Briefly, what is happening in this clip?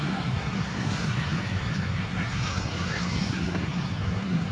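City street traffic: a steady low rumble and hiss of passing vehicles.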